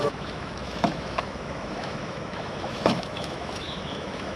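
A long wooden paddle dipping and splashing in floodwater as a man propels a small boat, two strokes about two seconds apart over faint lapping water.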